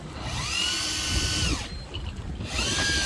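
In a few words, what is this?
electric reel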